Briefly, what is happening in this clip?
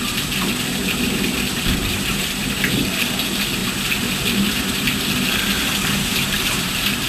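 Steady thunderstorm rain: an even hiss of rainfall with many small drop clicks.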